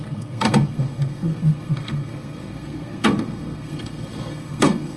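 Sharp metallic clicks and knocks of screwdrivers working screws into a flat-panel TV's sheet-metal chassis: one about a second in, another about three seconds in, and two louder ones near the end.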